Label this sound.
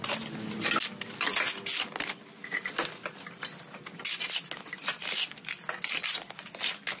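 clinking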